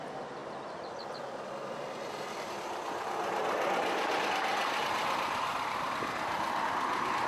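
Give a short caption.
Cars passing on a road: swells of engine and tyre noise that rise and fade.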